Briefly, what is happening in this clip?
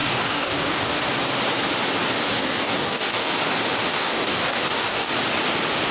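Steady rain falling, an even hiss with no pauses.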